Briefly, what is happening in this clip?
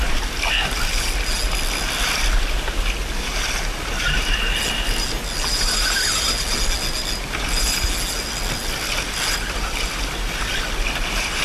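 Water rushing and slapping against a plastic kayak hull as a hooked false albacore tows the kayak through chop, with wind rumbling on the microphone.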